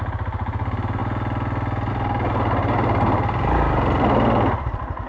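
Royal Enfield Himalayan's single-cylinder engine running at low revs under load. About three seconds in, the revs rise and a gritty hiss of the rear tyre spinning in loose gravel joins it, then both drop away near the end: the tyre is slipping and the bike cannot climb the slope without momentum.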